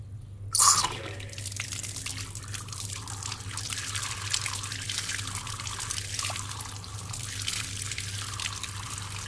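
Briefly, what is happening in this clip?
Water running from a plastic tap and splashing onto a hand.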